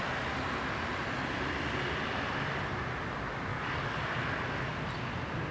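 Steady hum of distant road traffic, an even rumble and hiss with no single car standing out.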